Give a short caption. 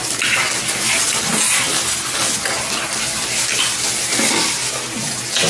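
Close-up eating sounds: two people chewing and gnawing meat off stewed beef ribs.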